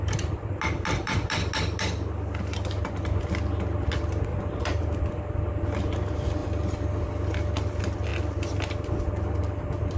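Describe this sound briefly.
Alexandrine parakeet tapping its beak against a hand mirror: scattered single knocks.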